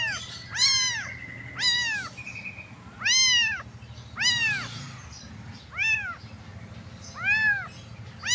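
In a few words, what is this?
kitten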